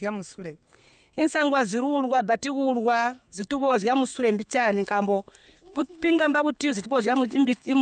Simatelele, Binga, Zimbabwe - I'm Polina Munenge, a weaver....
Polina Munenge is a member of Simatelele Women’s Forum and a weaver. In her interview she talks about a number of common weaving patterns among the women. She also explains how the weavers are selling their products.
a recording by Ottilia Tshuma, Zubo's CBF at Simatelele; from the radio project "Women documenting women stories" with Zubo Trust, a women’s organization in Binga Zimbabwe bringing women together for self-empowerment.
Zambia, 26 July, 19:00